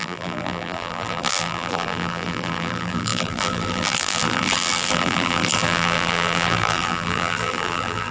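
Sharp metallic clicks of engine parts and screws being handled, with two short whirring bursts of a power tool about four and five seconds in. A steady low hum sits underneath through the middle.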